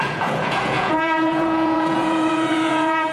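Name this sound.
wind instrument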